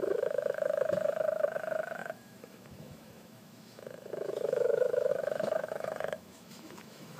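Male Maine Coon cat purring loudly, in two long stretches of about two seconds each with a quiet pause between, and another starting near the end.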